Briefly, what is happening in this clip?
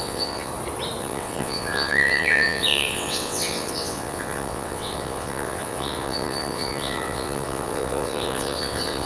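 Outdoor ambience.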